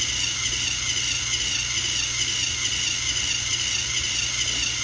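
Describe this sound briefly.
A small motor running steadily with a high squealing whine over a steady low hum.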